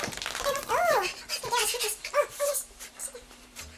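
Dog whining in a series of short rising-and-falling cries, with one longer arching whine about a second in.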